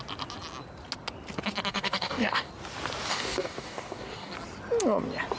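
A goat bleating: one quavering call about one and a half seconds in, lasting about a second, with a few sharp clicks around it.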